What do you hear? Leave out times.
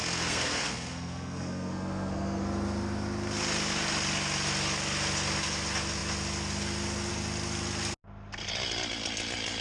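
Chainsaw cutting in several long stretches over a steady engine drone.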